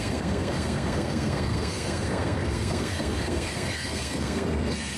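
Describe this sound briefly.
Freight cars rolling past close by: a steady loud rumble and rattle of steel wheels on rail, with a thin high wheel squeal that comes and goes.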